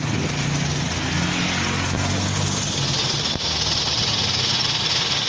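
Isuzu Panther's diesel engine idling steadily on its stock exhaust, heard at the open engine bay. A high hiss grows louder about halfway through.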